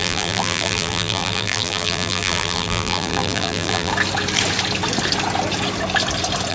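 Steady trickling of water, with scattered light clicks and rustles. A thin, steady high whine starts near the end.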